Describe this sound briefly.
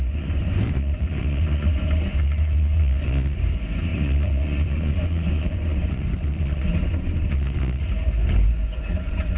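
Sand rail's engine running under throttle while driving over dunes. Its pitch rises and falls as the throttle changes, heard from a camera mounted on the buggy's nose.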